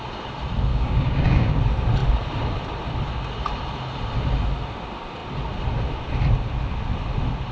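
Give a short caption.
Wind buffeting the microphone over the wash of surf on a rocky shore.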